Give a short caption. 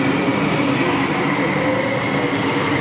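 1:16 scale RC Kirovets K-700 model tractor running steadily under load as it pulls a cultivator through sand, its electric drive and gearbox giving a constant high whine over a low hum.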